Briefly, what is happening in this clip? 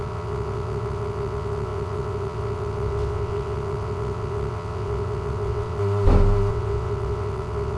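A steady electrical hum.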